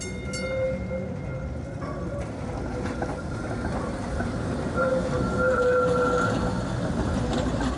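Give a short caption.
SEPTA Kawasaki trolley car rolling past at close range as it pulls out of the loop.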